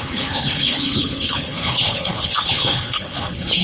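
Small birds chirping repeatedly in the background, short falling chirps every half second or so. A few sharp clicks stand out over them, the loudest two about two and a half and three seconds in.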